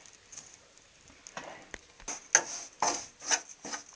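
Metal spoon scraping and stirring raw rice flour around a metal kadai, a run of short scrapes about two a second that starts about one and a half seconds in. This is the flour being dry-roasted until its moisture is gone.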